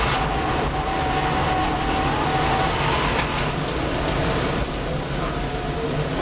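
V8 Supercar's V8 engine running under load at high speed, heard from inside the cockpit, with road and wind noise.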